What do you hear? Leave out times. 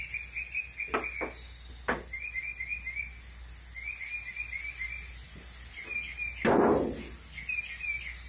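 Metal tongs clicking and knocking against a grill grate and a foil pan as chicken leg quarters are laid on.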